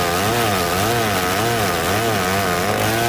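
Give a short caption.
Old chainsaw at full throttle rip-cutting hard marsawa batu timber lengthwise, its engine note wavering up and down as the bar works through the dense wood.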